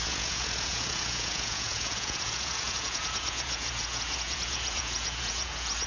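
Arena crowd roaring at the opening of a concert. About two and a half seconds in, a fast, even pulsing high tone comes in over the crowd and near the end turns into quick falling sweeps.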